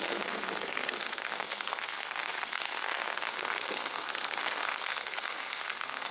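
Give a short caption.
Steady rain falling, a dense hiss of many small drop hits.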